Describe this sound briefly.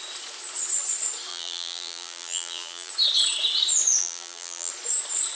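Small birds singing and calling again and again, with short high chirps and trills, over the steady faint hiss of a river flowing.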